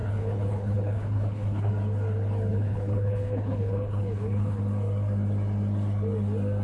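A small boat's engine running steadily under way, a constant low drone with a higher tone above it that wavers in pitch.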